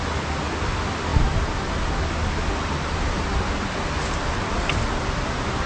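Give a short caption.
Steady rushing of a nearby river running over rapids.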